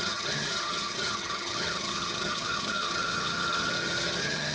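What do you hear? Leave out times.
Honda TRX250R-based 327cc two-stroke single engine in a racing motorcycle, heard from onboard.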